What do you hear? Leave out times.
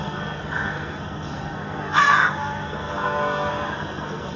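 Crows cawing.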